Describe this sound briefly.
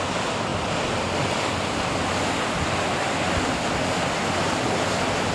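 Wind buffeting the microphone over rushing, splashing sea water churned up by a moving ship and a pilot boat running alongside, with a low steady hum underneath.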